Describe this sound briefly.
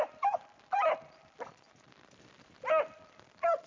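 Several beagles baying as they run a rabbit's scent trail.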